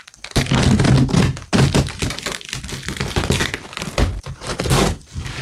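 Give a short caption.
Cardboard shipping box being opened by hand: packing tape cut and torn off, and cardboard flaps and plastic wrap crinkling and scraping as they are pulled apart, with a few dull knocks against the box.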